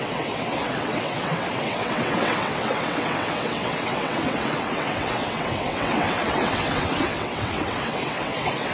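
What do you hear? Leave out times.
Steady rush of a flowing stream, an even hiss with no distinct events.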